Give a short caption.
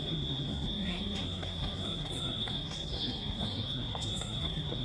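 Outdoor ambience of insects droning steadily on one high pitch over a low rumble.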